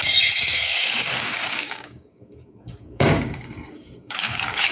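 Raw red-skinned peanuts poured into an empty metal pot, rattling against the bottom: one long pour of about two seconds, then two shorter pours, one a little after three seconds and one near the end.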